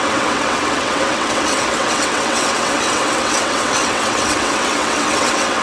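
Steady whirring hum of a running induction hob with its cooling fan, under light scraping and ticking of a wire whisk stirring milk in a stainless steel saucepan.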